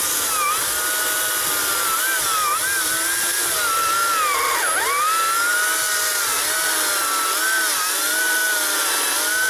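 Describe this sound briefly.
Ryobi 40V brushless battery chainsaw cutting through a spruce trunk: a steady electric motor-and-chain whine that wavers in pitch as the chain works in the wood.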